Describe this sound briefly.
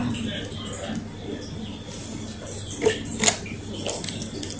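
Thinking putty squeezed and pulled apart by hand, giving faint squishes and scattered sharp little clicks and snaps.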